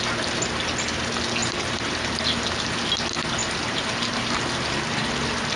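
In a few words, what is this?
outdoor ambience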